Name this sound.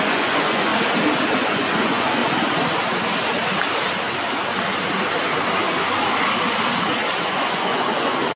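ambient noise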